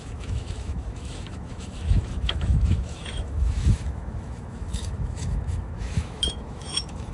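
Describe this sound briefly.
Metal trailer-hub parts handled by a gloved hand: scraping and light clinks as the spindle nut and outer wheel bearing are worked off the axle spindle.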